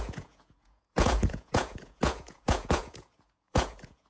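Two Walther PDP F-series 9mm pistols firing, about seven shots in all at uneven spacing, some about half a second apart as the two shooters' shots fall between each other; each report dies away quickly.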